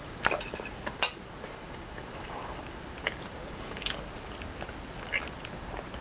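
A person chewing a mouthful of grilled ham and butter beans close to the microphone. A handful of short wet mouth clicks and smacks are heard, the loudest about a second in.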